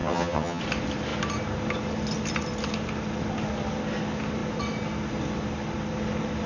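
Background noise of a large room: a steady low hum with scattered light clicks and a brief metallic jingling a little under two and a half seconds in.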